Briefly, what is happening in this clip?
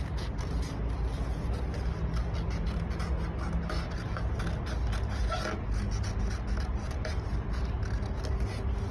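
Scissors cutting out a shape from paper: many small irregular snips with paper rustling, over a low steady hum.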